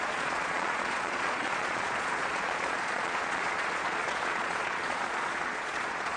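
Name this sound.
audience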